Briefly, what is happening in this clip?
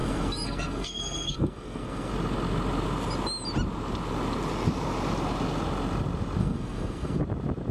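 Steady, loud rumbling of wind and motor noise. A few short, high calls from the gulls flying overhead cut through it.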